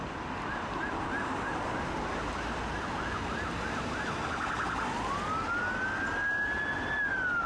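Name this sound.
police siren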